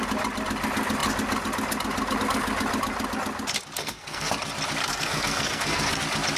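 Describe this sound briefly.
Vintage stationary engines running one after another, each with a fast, even beat. First a Lister 14 hp engine driving a DC generator.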